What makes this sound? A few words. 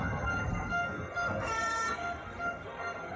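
horn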